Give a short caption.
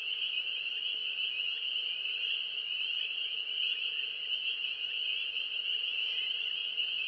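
A loud chorus of spring peepers: many high-pitched peeps overlapping into one steady, unbroken wall of sound.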